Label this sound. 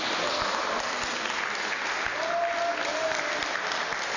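applause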